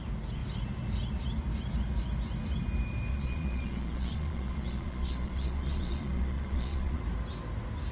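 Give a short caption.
Diesel locomotives at the head of a coal train approaching, their engines a low, steady rumble, with small birds chirping over it.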